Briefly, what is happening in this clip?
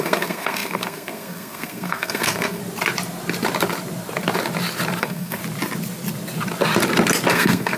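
Handling noise.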